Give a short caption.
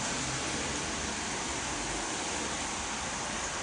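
Steady rain falling, heard as a continuous even hiss.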